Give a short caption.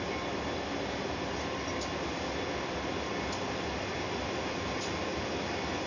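Norfolk Southern freight train passing close by.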